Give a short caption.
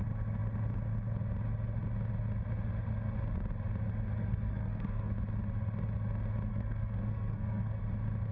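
Honda CBR1100XX Blackbird's inline-four engine running at a steady cruising speed, one unchanging drone with road and air noise.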